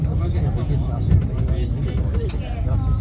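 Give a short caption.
Steady low rumble of road traffic, with a person talking over it throughout.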